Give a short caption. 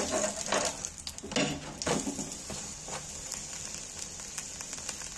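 Methi aloo paratha frying in ghee on an iron tawa: steady sizzling with fine crackle, broken by a few sharp clicks of a slotted steel spatula on the tawa.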